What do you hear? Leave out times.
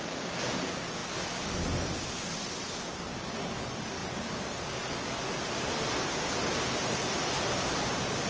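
Sea waves surging and churning through a narrow rocky sea cave.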